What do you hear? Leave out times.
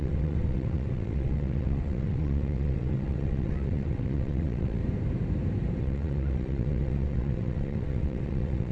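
Steady rumble of a jet airliner's cabin in flight on approach, engine and airflow noise heard from inside, with a faint steady hum running through it.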